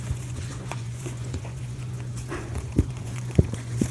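Soft taps and knocks from animals moving against a plastic tub lined with hay, with two sharper knocks about three seconds in, over a steady low hum.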